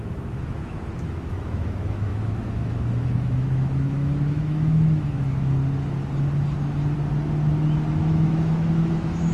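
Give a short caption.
Steady motor engine drone with traffic-like background noise.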